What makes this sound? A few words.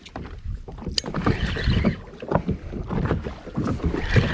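boat hull waves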